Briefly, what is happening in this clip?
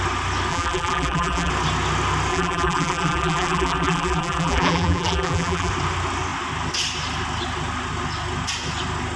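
Diesel farm tractor engine running.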